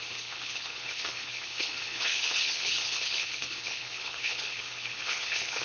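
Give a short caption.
Food frying in a hot pan: a steady sizzling hiss with irregular crackles and pops, over a faint low hum.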